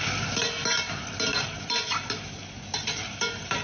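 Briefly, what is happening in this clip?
Meatballs and diced onion sizzling in oil in a stainless steel pot.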